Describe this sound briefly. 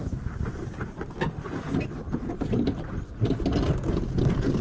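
Old Town 158 canoe handled close to the microphone as it is lifted off a pickup and carried overhead across gravel: the hull rubbing and knocking, with feet crunching on gravel.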